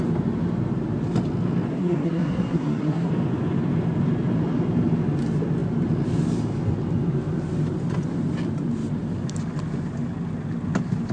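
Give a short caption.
Steady road and engine noise of a car driving, heard from inside the cabin, with a few sharp clicks scattered through it.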